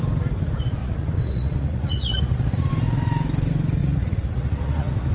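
A steady low engine rumble with a fast, even pulse, with a few short faint squeaks and clinks over it.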